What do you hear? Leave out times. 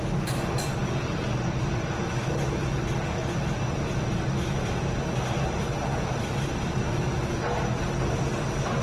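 KONE MonoSpace machine-room-less elevator car travelling upward, a steady low hum and rush of the car in motion, with a faint high-pitched tone above it and a few light clicks.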